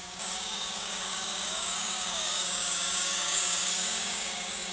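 Visuo mini quadcopter drone in flight, its motors and propellers whining steadily. The pitch wavers up and down a little as the motors change speed while it is steered.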